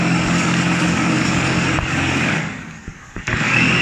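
Electric mini food chopper's motor running, chopping coriander and mint in its clear bowl. It stops briefly about three seconds in, then starts again.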